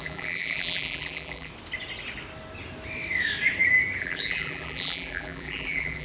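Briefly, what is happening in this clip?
Several songbirds singing and chirping, their short calls and whistled notes overlapping.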